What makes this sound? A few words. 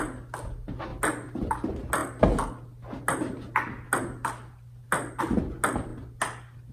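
table tennis ball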